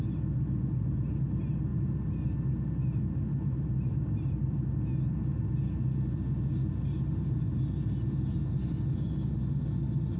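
Steady, low cabin rumble of a Boeing 757 in flight: the noise of its jet engines and the airflow over the fuselage, heard from inside the passenger cabin.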